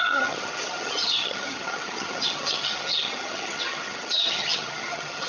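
Puppies play-fighting, with a loud high yelp just after the start and short high squeaks about every second after it.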